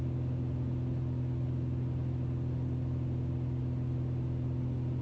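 Cessna 182's piston engine and propeller droning steadily in cruise-descent power, heard inside the cabin as an even, low hum.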